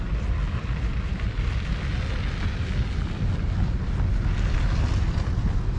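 Wind buffeting the microphone: a steady low rumble, with a rushing hiss that swells about halfway through and again near the end.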